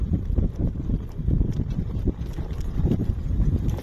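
Wind buffeting the microphone of a moving Honda Bros 150 motorcycle: an uneven low rumble.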